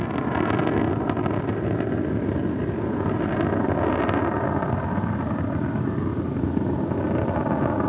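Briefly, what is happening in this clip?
Soyuz rocket's four strap-on boosters and core stage firing on the first-stage burn, a steady, even rumble.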